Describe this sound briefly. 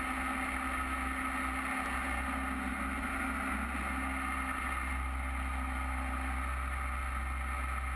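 Jet boat running at speed, its engine droning steadily under the rush of water past the hull.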